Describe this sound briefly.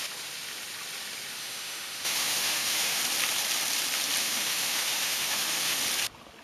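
Water pouring over a low dam spillway and small waterfalls, a steady rushing noise.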